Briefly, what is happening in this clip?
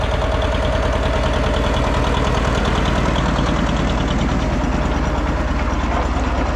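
1960 John Deere 730 Diesel tractor's two-cylinder diesel engine running steadily under load while pulling a culti-mulcher through tilled soil.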